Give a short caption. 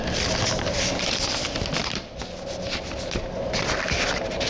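Irregular rustling with sharp clicks and crackles close to the microphone, like fabric or objects being handled, over a steady room hum.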